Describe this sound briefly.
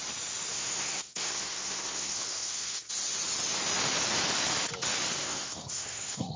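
Compressed-air spray gun spraying Raptor bed liner coating: a loud, even hiss in long bursts.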